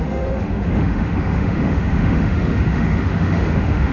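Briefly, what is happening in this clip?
Keikyu 1000 series electric train running.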